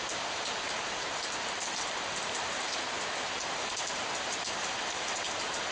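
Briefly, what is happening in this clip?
Heavy steady rain during a thunderstorm, with frequent sharp ticks of drops striking a hard surface close by.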